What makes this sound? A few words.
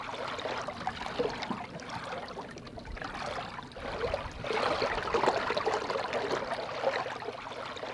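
water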